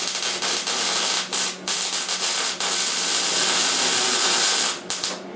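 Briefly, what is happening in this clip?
MIG welding with a Hobart Handler 120 wire-feed welder.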